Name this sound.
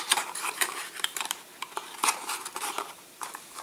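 cardboard box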